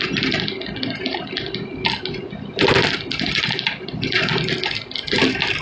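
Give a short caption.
Semi-truck cab interior at highway speed.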